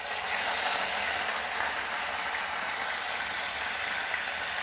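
Spaghetti aglio e olio frying in oil in a skillet over an open fire, a steady sizzling hiss that begins suddenly.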